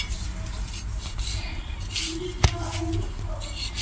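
Plastic wrapping crinkling and rustling as a knife cuts it and hands pull it off a raw joint of meat, with one sharp click about two and a half seconds in, over a low steady hum.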